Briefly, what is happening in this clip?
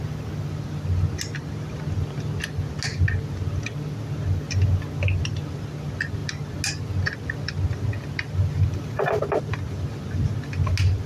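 Scattered small clicks and light knocks of a plastic toy train chassis and its wheels being handled and turned over.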